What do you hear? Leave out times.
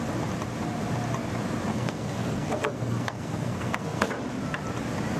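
Steady loud din of forging machinery at an axe works while a red-hot axe blank is worked on the machine's dies, with a low hum underneath and scattered sharp metallic strikes at irregular intervals.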